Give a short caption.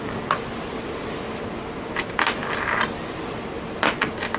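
Small sharp clicks and ticks of porcelain beads and metal bead caps knocking together while being threaded onto a beading needle. There are about five separate clicks.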